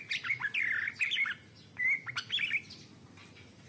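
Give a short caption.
Small pet parrots chattering: a rapid, nearly unbroken run of chirps, short rising and falling whistles and squawks.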